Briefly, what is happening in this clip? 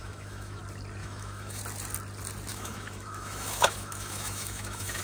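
Pond aeration bubbling and burbling as water wells up at the surface, over a steady low hum.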